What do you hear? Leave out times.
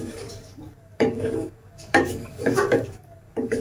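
A spatula scraping and knocking against a cooking pan as the chicken legs are stirred, just after plenty of water has been added to the masala. The scrapes and knocks come irregularly, with a few louder strokes.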